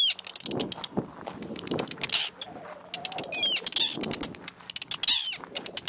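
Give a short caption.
Arctic terns giving harsh, rapid chattering alarm calls overhead, broken several times by drawn-out screeches, as they dive-bomb an intruder at their nesting colony.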